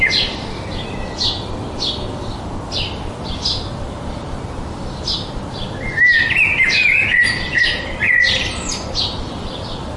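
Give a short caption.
Birds singing.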